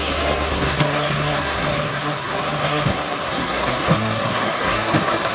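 Claas Lexion 570 combine harvester running under load while cutting and threshing winter barley: a steady drone of engine and threshing machinery.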